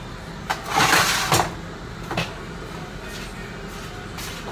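Brief rustling clatter of kitchen items being handled about half a second in, then a couple of light knocks, over a low steady room hum.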